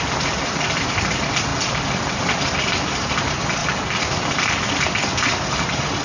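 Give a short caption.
Steady rain, with many small drops ticking on surfaces during a thunderstorm.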